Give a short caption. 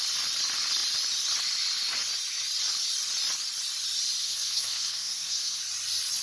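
Handheld steam-cleaning gun blasting a continuous jet of steam onto a car's wheel and tyre: a steady, high hiss.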